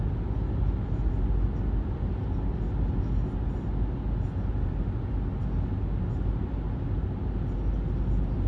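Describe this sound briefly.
Steady low road and engine rumble inside a car's cabin while driving on a paved road.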